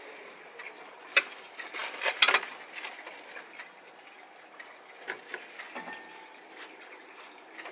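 Light clicks and rustles of hands handling food, dropping fruit chunks onto a tortilla and folding it on a wooden cutting board. A cluster of louder clicks and rustling comes between about one and three seconds in, and a brief faint high squeak about six seconds in.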